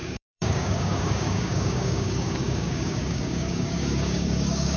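Steady motor-vehicle noise, an engine droning low. The sound drops out completely for a moment just after the start.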